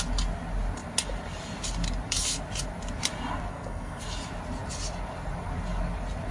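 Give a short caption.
Origami paper being creased and folded by hand: scattered short crinkles and crackles as the paper is pressed and bent.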